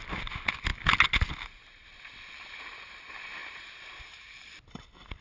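Snowboard sliding and scraping over packed snow, with louder scrapes in the first second and a half, then a steadier hiss.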